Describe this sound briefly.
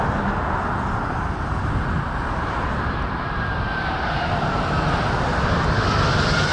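Boeing 787 jet engines running with a slowly falling whine as the airliner rolls along the runway after touchdown.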